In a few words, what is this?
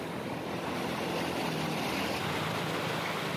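street ambience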